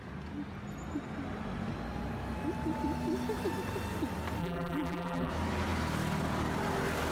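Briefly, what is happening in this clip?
Road traffic.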